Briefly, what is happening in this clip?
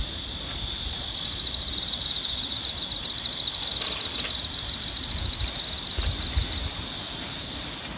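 An insect singing outdoors.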